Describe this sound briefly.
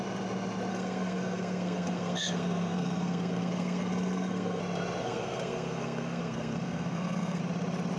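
Honda ST1100 Pan European's V4 engine running as the bike is ridden, with wind noise on the helmet microphone.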